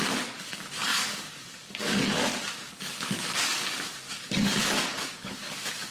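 Bubble wrap and plastic film around a cardboard box being cut and pulled open with a hand cutter: four short crinkling rips a second or two apart, with softer rustling between.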